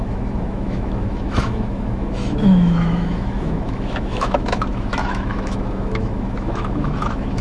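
Steady low hum of the car running, heard inside the cabin, with a woman giving a short hummed 'mmm' moan over her drink about two and a half seconds in, and scattered light clicks as she sips through a straw from a plastic cup.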